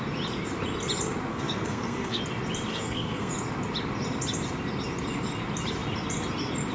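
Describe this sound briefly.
Many small birds chirping, short high calls scattered throughout, over a steady faint background noise.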